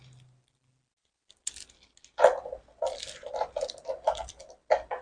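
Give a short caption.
A ring light's centre mount being handled and fitted by hand: irregular clicks and rattles.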